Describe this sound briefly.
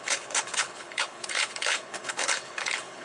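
A small plastic utensil stirring a powder-and-water candy mix in a plastic tray compartment, clicking and scraping against the plastic in quick, uneven taps.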